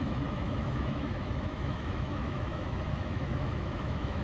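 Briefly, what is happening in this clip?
San Diego Trolley light-rail car running at speed, heard from inside the car: a steady rolling rumble of wheels on rail.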